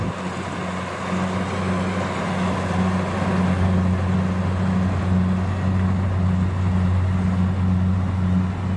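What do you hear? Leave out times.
Kubota DC-70 rice combine harvester working in the field: its diesel engine running steadily under load with a deep hum, over the rattle and rush of the cutting and threshing machinery.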